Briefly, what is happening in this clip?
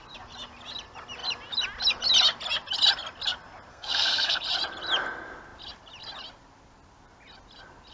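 A large flock of birds calling overhead.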